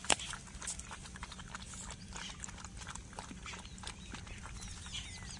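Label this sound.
pouring milk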